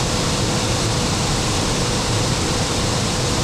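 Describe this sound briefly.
Machine-room noise of a class E94 electric locomotive underway, heard from inside the machine room: a steady, loud rush of cooling-fan air with a faint steady hum through it.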